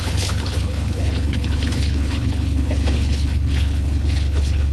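A sailboat's inboard diesel engine running at a steady speed, heard as an even low drone inside the cabin while the boat motors. A few light clicks from galley work sound over it.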